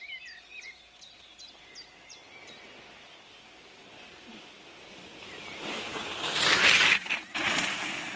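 Outdoor ambience: short bird chirps near the start, then a loud rushing noise that swells, peaks about six and a half seconds in with a brief drop, and fades away.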